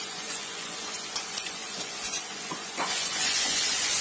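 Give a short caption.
Onion-tomato masala sizzling in hot oil in a pan as a ground ginger, garlic, coconut and green chilli paste is added and stirred in with a spatula, with light taps and scrapes.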